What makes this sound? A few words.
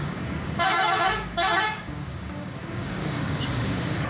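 bus horn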